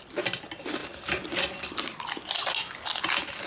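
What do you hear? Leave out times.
Two people crunching and chewing mouthfuls of crisp fried chips in quick, irregular bites.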